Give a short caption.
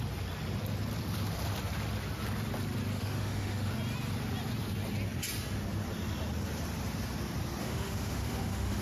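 Motor vehicles driving through deep floodwater: engines running under a steady wash of water surging and splashing around the wheels.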